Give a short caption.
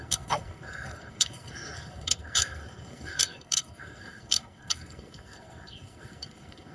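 Bicycle rolling along a paved path, its parts clicking and rattling in sharp irregular ticks over a low rumble.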